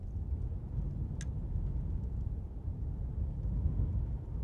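Wind buffeting the microphone: an uneven low rumble of noise.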